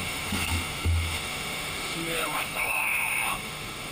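Small waves washing and lapping on a sandy beach, heard as a soft steady wash with a few low rumbles in the first second and a half. A person's voice rises over it from about two seconds in for a little over a second.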